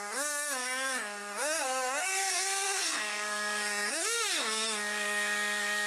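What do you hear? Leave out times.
Revo 2.5 RC monster truck's 2.5 cc two-stroke nitro engine buzzing as it is driven, its pitch rising and falling in quick repeated throttle blips.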